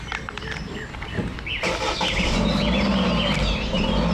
Beer, Devon, UK - outside cafe/reception at Beer caves
1 June 2012, ~15:00